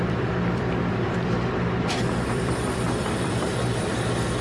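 Steady low hum of an ice cream roll machine's refrigeration unit cooling its steel cold plate, with a single sharp click about two seconds in.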